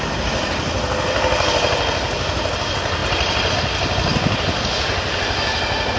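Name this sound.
ambient noise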